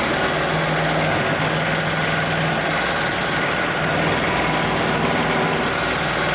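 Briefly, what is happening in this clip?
Hightex MLK300-6040 automatic programmable pattern sewing machine running steadily as it stitches a shoe upper held in its template clamp.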